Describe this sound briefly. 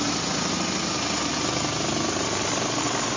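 Washing machine motor running steadily, driving a go-kart's rear axle through a V-belt.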